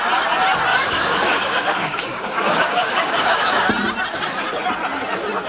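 Studio audience laughing steadily, a crowd of many voices.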